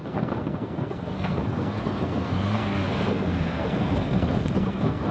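Off-road vehicle engine working under load, its pitch rising and falling in the middle, with wind buffeting the microphone.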